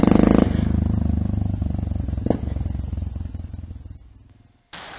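Motorcycle engine running with a deep, pulsing exhaust note, loudest in the first half-second and fading away over about four seconds. Near the end it gives way to quiet outdoor background with a few clicks.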